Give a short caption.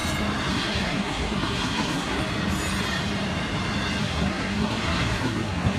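FEC intermodal freight cars, trailers on flatcars and double-stack container cars, rolling steadily past close by. The steel wheels keep up a constant rumble and clatter on the rails.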